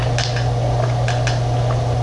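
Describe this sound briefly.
A person drinking steadily from a tumbler close to the microphone: a string of small wet swallowing clicks over a steady low hum.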